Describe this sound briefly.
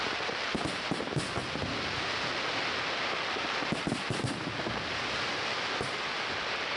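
Aerial fireworks display: a dense, continuous crackle from crackling stars and comet tails.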